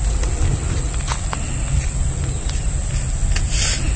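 Open-air ambience: a low rumble of wind on the phone's microphone, with faint scattered footsteps on dry, stubbly ground and a steady high-pitched whine. A short hiss comes about three and a half seconds in.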